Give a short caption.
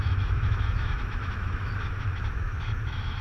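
Airflow of a paraglider in flight buffeting the pilot's camera microphone: a steady low wind rumble with frequent irregular faint crackles.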